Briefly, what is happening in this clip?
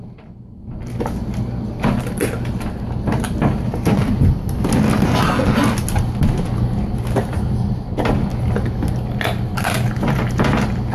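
A Belgian Malinois chewing raw chicken drumsticks.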